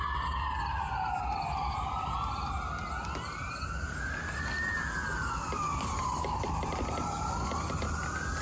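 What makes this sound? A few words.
siren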